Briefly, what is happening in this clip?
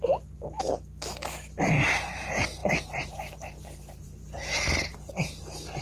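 A beagle puppy play-biting a hand, making irregular short breathy snorts and grunts; a few deeper grunts drop in pitch.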